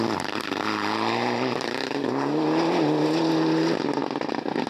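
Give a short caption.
Rally car at full throttle on a gravel stage. It grows louder as it approaches, with a loud rush of tyres and thrown gravel as it passes.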